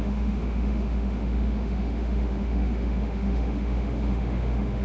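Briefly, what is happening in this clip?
Aquarium filtration running: a steady low hum with an even hiss, from the tank's FX6 canister filter, hang-on-back filter and wavemakers.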